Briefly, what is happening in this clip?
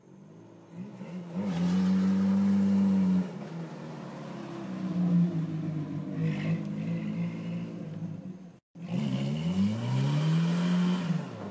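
Toyota pickup's 20R four-cylinder engine through a Flowmaster exhaust, revving and accelerating hard again and again, its pitch climbing and dropping each time.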